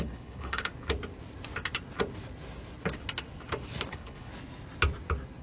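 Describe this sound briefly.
Ratcheting torque wrench tightening the rear differential carrier stud to its torque spec: irregular bursts of sharp metallic clicks with short pauses between.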